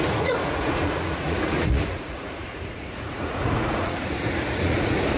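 Small waves washing onto a sandy beach, a steady hiss of surf, with some wind on the microphone. A short knock about one and a half seconds in.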